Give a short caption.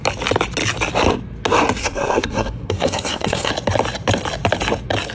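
Metal spoon scraping and clicking against a bowl as it stirs a thick mix of chocolate syrup, cocoa powder and red food dye, in quick, irregular strokes.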